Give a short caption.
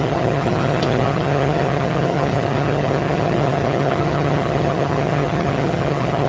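Steady background hum and hiss of a room, even and unchanging, with no distinct sounds standing out.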